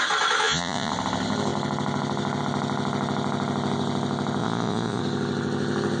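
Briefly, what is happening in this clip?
Ford F-150's 5.4-litre V8 cold-starting through a true dual Flowmaster Super 40 exhaust with long-tube headers and high-flow cats.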